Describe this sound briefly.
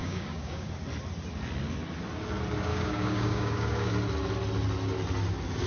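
Several ATV engines buzzing across the dirt arena.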